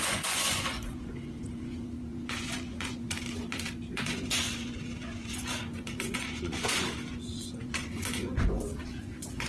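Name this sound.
coins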